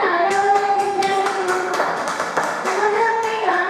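Hand clapping, many sharp claps through the whole stretch, over a voice singing long held notes.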